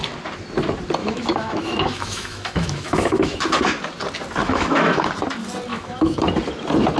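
Small objects clicking and knocking as a hand rummages through a box of odds and ends such as pens, tape rolls and trinkets, with a scatter of sharp, irregular clatters.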